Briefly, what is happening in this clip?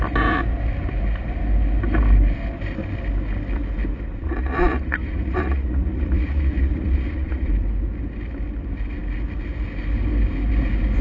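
Airflow rushing over the microphone of a camera mounted on a hang glider in flight.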